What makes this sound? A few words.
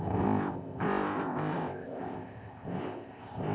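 car engine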